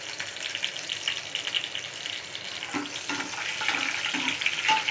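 Cumin seeds and whole spices sizzling and crackling in hot oil in a steel kadhai as a steel spatula stirs them, the tempering stage of jeera rice.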